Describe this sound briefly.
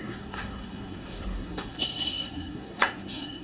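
Scattered sharp clicks and knocks of things being handled during housework.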